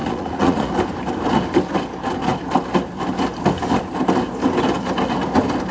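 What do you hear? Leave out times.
Front-load washing machine (Midea HealthGuard Smart 13 kg) turning its drum during the pre-wash, wet laundry tumbling and sloshing inside with rapid rubbing and clicking.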